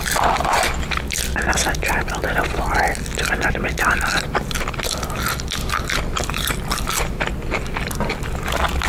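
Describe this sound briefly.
Close-miked eating sounds: a person biting and chewing French fries, with a dense run of small wet mouth clicks and smacks.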